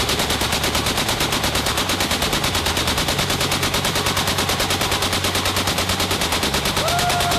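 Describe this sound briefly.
M1919 Browning belt-fed machine gun on a tripod firing full-auto.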